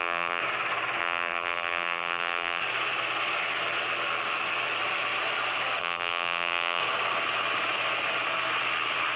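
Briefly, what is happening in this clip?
Sikorsky UH-60 Black Hawk helicopter's rotor and twin turboshaft engines running loud and steady as it hovers in low to land.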